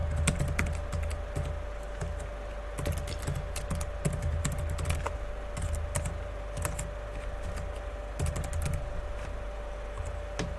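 Typing on a computer keyboard: irregular runs of key clicks with soft low thuds, over a faint steady hum.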